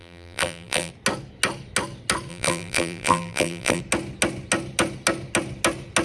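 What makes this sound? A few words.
hammer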